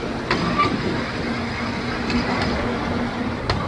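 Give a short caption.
Electric narrow-gauge tram running along the rails, its motor whine rising slowly in pitch as it gathers speed, with scattered clicks and knocks from the wheels on the track.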